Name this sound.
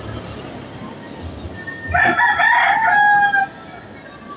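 rooster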